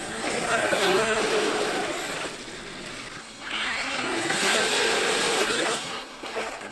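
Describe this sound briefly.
Traxxas X-Maxx brushless electric RC monster truck driving hard on wet sand: its motor and drivetrain whine rises and falls in pitch several times as it speeds up and slows, over the hiss of tyres throwing sand and water.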